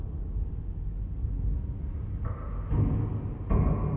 Sound effects > Other
AMBIndoor Cinematis HalloweenSpecial Vol5 Basement Movement 4 Freebie
Strange, unsettling noises echoing up from a dark, creepy basement. This is one of the three freebies from my Halloween Special | Vol.5 pack.